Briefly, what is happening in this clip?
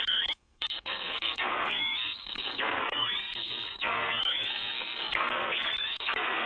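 Young bald eagle calling for food.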